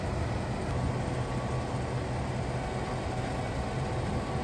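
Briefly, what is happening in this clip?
Komptech Axtor 6010 mobile shredder and the grab excavator feeding it, their diesel engines running with a steady low drone.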